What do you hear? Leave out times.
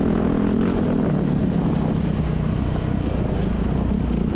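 Dirt bike engine running as the bike rides a rough trail, rising and falling in pitch with the throttle, with scattered knocks and rattles from the bike over the ground.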